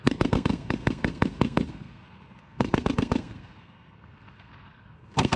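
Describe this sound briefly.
M2 .50-calibre heavy machine gun firing in bursts.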